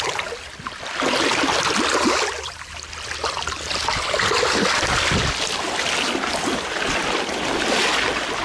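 Shallow stream water splashing and sloshing in irregular surges as a landing net and hands are worked through it, over the steady rush of the current.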